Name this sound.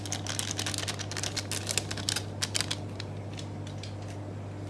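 foil packet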